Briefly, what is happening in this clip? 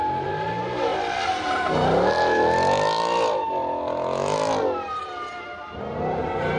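A car doing donuts.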